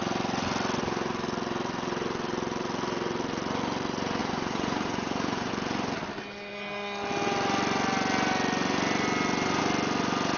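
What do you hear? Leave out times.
Handheld electric starter whirring as it cranks the engine of a large radio-controlled Ju 87 Stuka model airplane, with the engine not catching.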